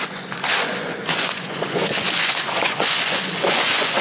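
Footsteps walking through dry fallen leaves on a forest trail, an irregular run of crunching steps.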